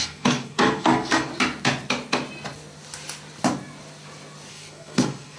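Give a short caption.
Hands working bread dough and pressing it down on a table.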